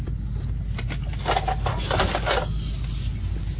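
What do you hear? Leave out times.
Chinchilla scuffling in a tray of dust-bath sand: scattered small scratches and clicks.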